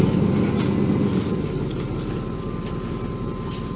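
A car engine just fired up and running at idle, with a dense low exhaust rumble that settles a little quieter after the first second or two.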